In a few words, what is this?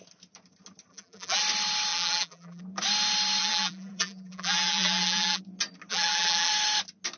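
power drill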